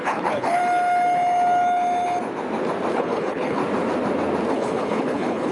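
Sound-fitted model GWR pannier tank steam locomotive: a brief rhythmic chuffing, then one long steady whistle blast of about a second and a half, which cuts off sharply. A steady murmur of hall noise follows.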